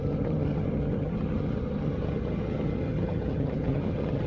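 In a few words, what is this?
motorcycle engine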